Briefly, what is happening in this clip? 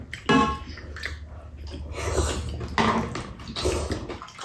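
Wet slurping and chewing of kimchi udon noodles in short irregular bursts.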